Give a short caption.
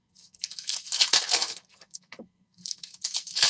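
Foil trading-card packs of Upper Deck hockey cards being handled and torn open one after another.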